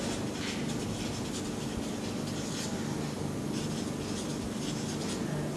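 Felt-tip marker writing on paper, heard as faint scratching strokes over quiet room tone.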